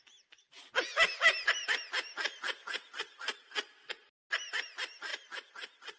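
High-pitched laughter: a quick string of ha-ha pulses, about five a second, in two runs with a short break about four seconds in.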